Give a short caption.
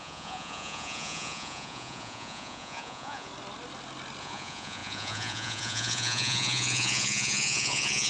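Crane truck engine running steadily at low revs.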